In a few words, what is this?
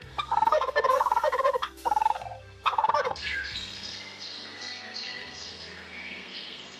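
turkey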